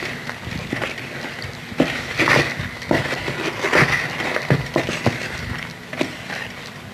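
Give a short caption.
Spatula folding flour into whipped egg batter for a genoise sponge.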